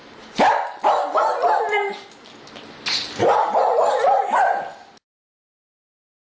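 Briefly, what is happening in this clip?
A dog barking over and over in quick runs of short barks.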